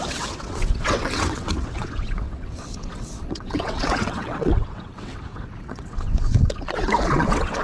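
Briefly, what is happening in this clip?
Stand-up paddleboard paddle strokes in the water.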